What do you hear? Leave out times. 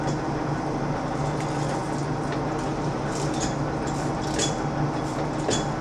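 Metal lathe running steadily while a half-inch drill bit in the tailstock bores a pilot hole through a spinning steel puck under flowing coolant.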